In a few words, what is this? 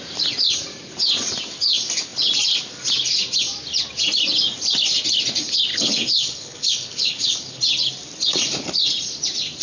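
birds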